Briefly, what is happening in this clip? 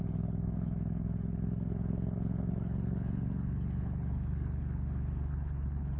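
Yamaha MT-07's 689 cc parallel-twin engine with an Akrapovic exhaust, running steadily under way on a dirt road.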